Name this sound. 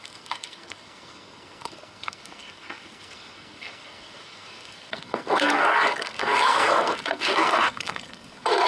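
kitchenware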